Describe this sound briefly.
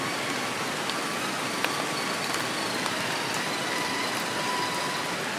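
Whine of a radio-controlled crawler's brushless electric motor (Hobbywing QuicRun Fusion 1800KV), its pitch stepping and gliding up and down with the throttle, over a steady hiss of rain.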